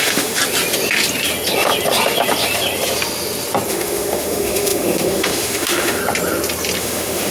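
Gasoline poured from a plastic gas can into a small engine's fuel tank, with a few sharp knocks from handling the can.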